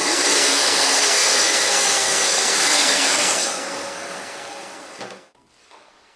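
Festool plunge-cut circular saw running on its guide rail as it cuts through a wooden shelf panel. After about three and a half seconds the motor is let off and the blade winds down, dying away about five and a half seconds in.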